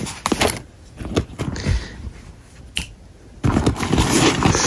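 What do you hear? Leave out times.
Close-up rustling and handling noise of a hand rummaging through a rubber chicken purse and small pouches.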